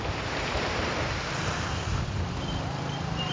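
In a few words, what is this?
ocean waves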